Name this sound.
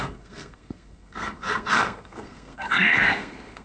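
wood scraping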